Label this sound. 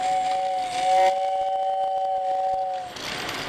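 train whistle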